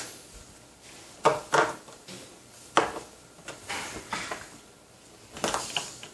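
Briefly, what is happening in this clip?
Small plastic toy teacups, saucers and teapot being picked up and set down on a table: irregular light clicks and clacks, a few at a time.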